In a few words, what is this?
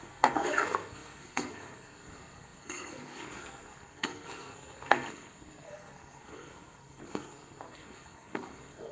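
spoon and pot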